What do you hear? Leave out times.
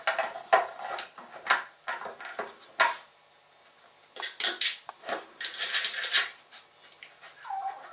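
Wooden dog puzzle toy clattering and scraping in irregular bursts as a small dog noses and paws at its sliding drawers and lids.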